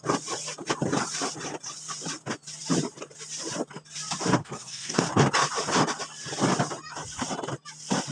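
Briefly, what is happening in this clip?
Wet cement mortar being thrown by hand onto a concrete ceiling as a spatter coat: irregular splats and knocks, many in quick succession, over a faint steady hum.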